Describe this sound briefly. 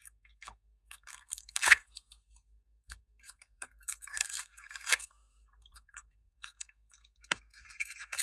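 Handling sounds of plastic slime containers and clay pieces.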